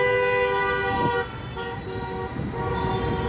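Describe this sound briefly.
Vehicle horn blaring in road traffic, two tones sounding together.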